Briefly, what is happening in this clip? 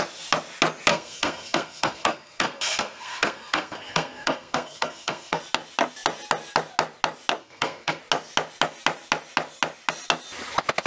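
Hand tool work on wood.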